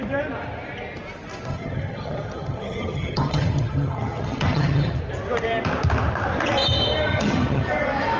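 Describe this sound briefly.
Volleyball players shouting and cheering in a gym, with a run of quick claps and several sharp bounces of the volleyball on the hardwood court, echoing in the hall.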